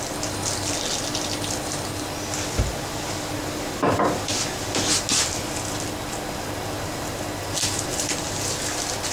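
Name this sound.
sushi mat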